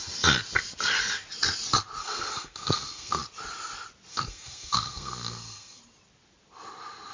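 A person making mock snoring sounds with the mouth: a fast string of noisy breaths, some falling in pitch, for about six seconds, then one steadier, longer breath after a short pause.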